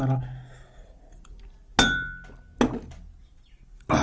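A drinking glass set down on a hard surface about halfway through: a sharp glassy clink that rings briefly, followed a moment later by a lighter knock.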